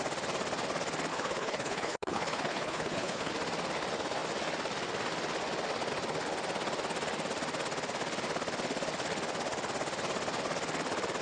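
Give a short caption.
MV-22 Osprey tiltrotor's proprotors and turboshaft engines running loud as it lifts off in helicopter mode and flies over.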